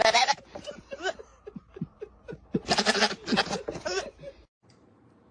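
A goat bleating: two loud cries, one at the start and one about three seconds in, with shorter bleats between. It stops about four and a half seconds in.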